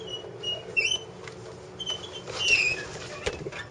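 Birds calling: a handful of short, high, squeaky chirps with gliding pitch, about one a second, over faint steady harbour background.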